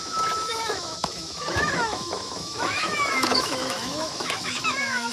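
Children playing at a playground: several kids' voices calling and chattering in short high-pitched bursts, over a steady high hiss.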